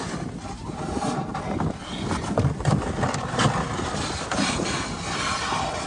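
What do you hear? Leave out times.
A loaded canoe's hull scraping and grinding over rocks as it is pushed off the shore, with irregular knocks against the hull.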